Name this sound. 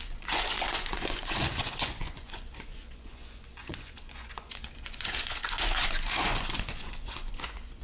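foil wrapper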